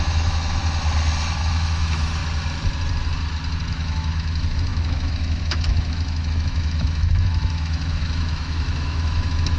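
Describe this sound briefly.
Hitachi ZX55U-5A midi excavator's diesel engine running steadily, swelling louder at times as the upper structure slews and the boom and arm are raised on hydraulic power.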